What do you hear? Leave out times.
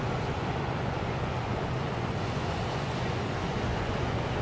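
Steady low drone of a large ship's engine passing on the river, with wind noise on the microphone.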